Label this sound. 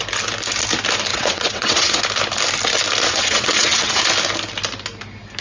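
plastic packet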